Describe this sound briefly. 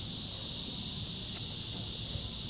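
A steady chorus of insects, heard as an even high-pitched hiss that neither rises nor falls.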